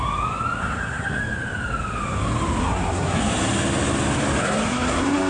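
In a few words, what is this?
siren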